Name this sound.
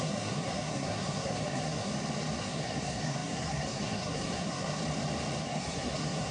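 aircraft engine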